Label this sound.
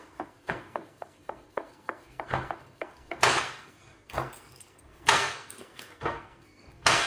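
knocking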